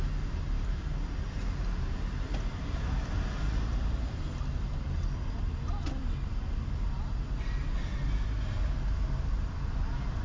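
Car cabin noise while driving slowly in city traffic: a steady low engine and road rumble heard from inside the car.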